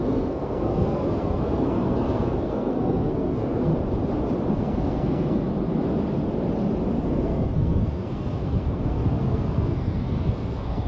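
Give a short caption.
Sea surf breaking and washing over the rocks close by, a steady rushing, with wind buffeting the microphone.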